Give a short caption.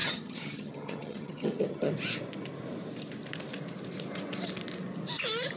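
Paper food wrapper rustling and crinkling as it is handled: a scattered run of light crackles over a steady background hiss.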